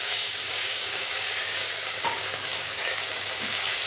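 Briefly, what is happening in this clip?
Fish pieces sizzling steadily in hot oil in a wok.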